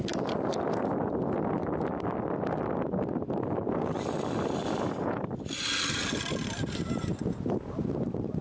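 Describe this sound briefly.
A rope jump under way: a steady rushing noise, with many small clicks and rattles from the rope and rigging and some stretches of hissing.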